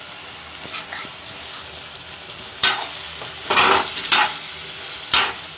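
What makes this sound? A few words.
frying pan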